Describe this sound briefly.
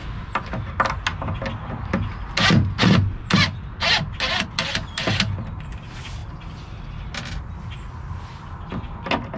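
DeWalt cordless drill-driver backing out the hinge screws of a wooden cabinet door, with short runs of the drill among a string of sharp clicks and knocks as the drill, screws and door are handled.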